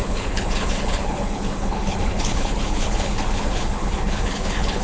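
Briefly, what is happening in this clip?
Passenger ship's engine running steadily: a loud, even low drone heard on board.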